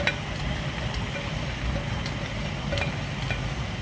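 Grated carrots slide off a plate into a pan of simmering rice water, with a few light clicks of the plate against the pan over a steady low rumble.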